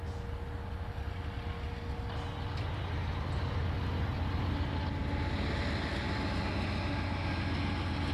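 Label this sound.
freight train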